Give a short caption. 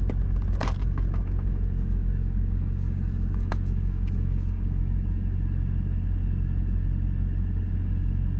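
Semi truck's diesel engine idling steadily, a deep even rumble heard from inside the cab. A few light clicks and taps stand out above it.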